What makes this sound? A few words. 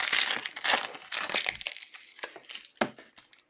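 card pack wrapper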